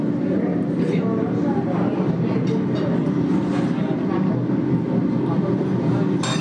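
Steady low rumble of café background noise with indistinct voices, and a fork clinking against a plate. A brief rush of noise comes near the end.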